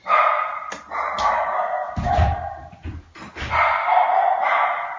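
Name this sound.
dog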